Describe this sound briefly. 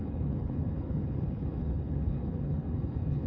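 Airbus A319 jet engines spooling up to takeoff thrust, heard from inside the cabin.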